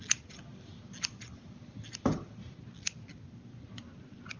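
Metal scissors snipping through slime: a series of short sharp clicks as the blades close, with one louder, duller thump a little over two seconds in.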